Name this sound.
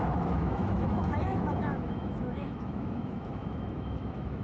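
train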